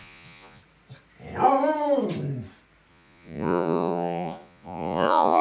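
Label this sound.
dog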